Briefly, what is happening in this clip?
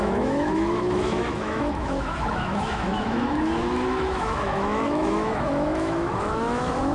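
Drift cars sliding around a course.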